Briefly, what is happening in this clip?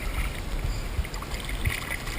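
Kayak paddle strokes on calm water.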